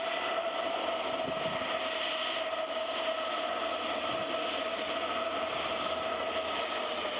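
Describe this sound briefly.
Airbus A330-200 jet engines running at taxi power as the airliner rolls past close by: a loud, steady jet whine with held tones, one sagging slightly in pitch.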